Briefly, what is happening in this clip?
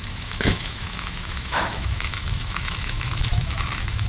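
Chicken wings grilling over charcoal, sizzling faintly with scattered crackles and pops.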